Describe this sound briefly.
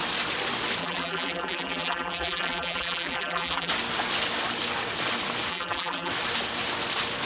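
Steady trickling, splashing water with many small drip-like ticks, with a few faint short high chirps now and then.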